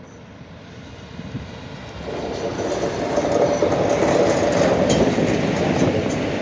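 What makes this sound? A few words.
train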